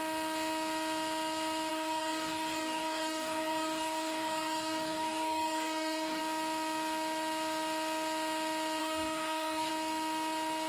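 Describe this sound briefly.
Sky Surfer RC plane's electric motor and pusher propeller running at a steady pitch.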